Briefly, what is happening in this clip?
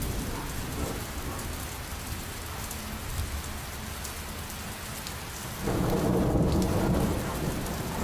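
Thunderstorm: steady rain with thunder.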